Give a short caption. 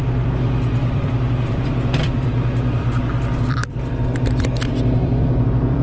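Kubota M6040 tractor's diesel engine running steadily at a constant speed, a deep even drone.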